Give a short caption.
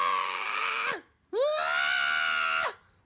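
Cat yowling.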